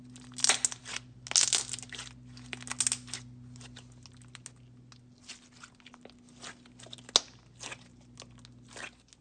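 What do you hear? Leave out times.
Clear butter slime with pink clay worked in, squeezed and pressed by hand, making clusters of sharp wet clicks and pops.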